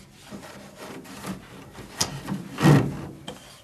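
Hand weaving on an upright wooden carpet loom: yarn and a beater rubbing and knocking against the warp and wooden frame. It comes as a few rough, scraping strokes, the loudest about three seconds in.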